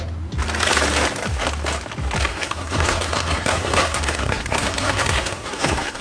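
Paper bag of charcoal briquettes crinkling and rustling as it is handled and opened, a dense run of crackling from about half a second in.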